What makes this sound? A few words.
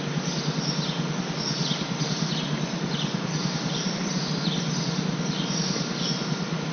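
animal call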